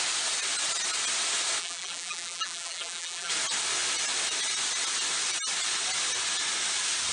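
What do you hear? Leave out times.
Hypertherm plasma cutter torch cutting steel plate: the loud, steady hiss of the plasma arc and air jet, starting sharply just after the trigger is pulled.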